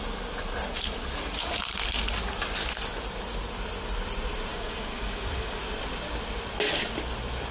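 Rustling puffs from a bee smoker's bellows being squeezed over an open hive, several close together about one and a half seconds in, then a single sharp click near the end.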